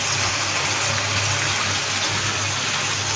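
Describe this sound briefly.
T-bone steak sizzling steadily in butter and olive oil in a frying pan over low heat.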